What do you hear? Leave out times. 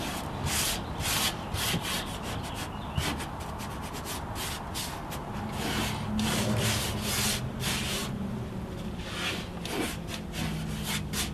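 Gloved hand rubbing wet rust-converter coating over a car's rusty sheet-metal trunk floor: a run of short, irregular rubbing swipes.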